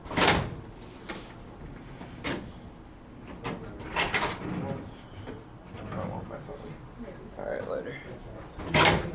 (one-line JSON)
{"title": "University of Colorado Boulder, Regent Drive, Boulder, CO, USA - ARMR201", "date": "2013-02-04 17:20:00", "latitude": "40.01", "longitude": "-105.27", "altitude": "1642", "timezone": "America/Denver"}